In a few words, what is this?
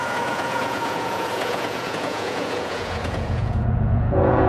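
train horn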